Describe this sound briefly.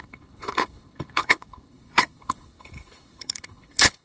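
12-gauge shotgun shells clicking one at a time into the box magazine of a Catamount Fury II shotgun.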